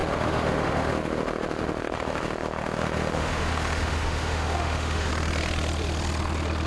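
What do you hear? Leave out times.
Single-engine propeller plane's piston engine running steadily as it taxis, heard in several cut-together clips.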